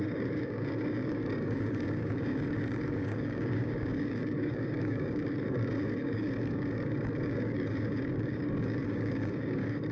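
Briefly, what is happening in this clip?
Steady road and wind noise from riding a fixed-gear bicycle along an asphalt road, picked up by a camera mounted on the bike: an unbroken drone that stays the same level throughout.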